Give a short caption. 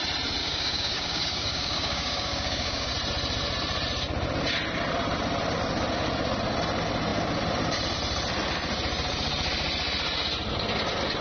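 Homemade engine-driven circular sawmill running, its large blade sawing through hardwood logs. A high whine from the cut grows and fades as each pass through the wood starts and ends.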